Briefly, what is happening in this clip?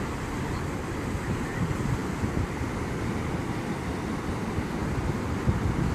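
Ocean surf breaking and washing up the beach in a steady rush.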